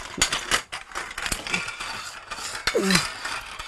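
Metal C-stand being folded up by hand: a run of irregular clanks and clinks as its legs, riser and arm knock together and are handled.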